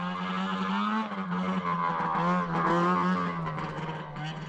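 Snowmobile engine running as the sled pulls away across the snow. The note rises a little about a second in, then eases and grows fainter near the end.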